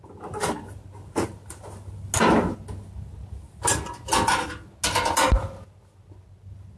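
Irregular clunks and rattles of hands working on a garden tractor's seat and battery area, with the engine not running, ending in a sharp metallic click.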